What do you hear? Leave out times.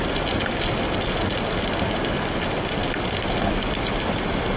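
Underwater ambience on a reef, heard through a camera housing: a steady faint hiss full of scattered tiny crackles and clicks.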